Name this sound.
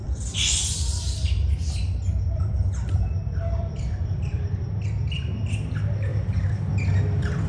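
cricket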